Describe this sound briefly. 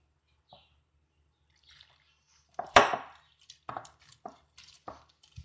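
Hands mixing and kneading wet flour dough in a glass bowl.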